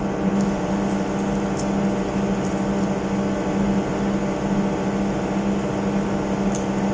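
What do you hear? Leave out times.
Steady electrical hum, with a few faint, short clicks of mouth sounds from chewing food.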